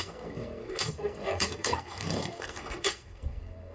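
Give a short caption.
Two Beyblade spinning tops, Cosmic Kraken K5 and Gargoyle G5, battling in a plastic stadium. Irregular sharp plastic clacks, about fifteen in all, as the tops strike each other and the stadium wall.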